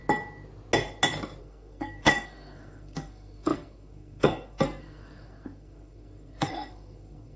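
Metal fork clinking against a small bowl of egg white as dough balls are dipped and lifted out: about a dozen irregular clinks, some with a short ring.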